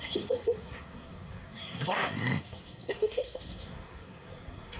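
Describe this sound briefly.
Small white spitz-type dog grumbling and whining in short squeaky calls.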